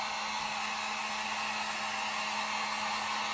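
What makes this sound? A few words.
hot-air blower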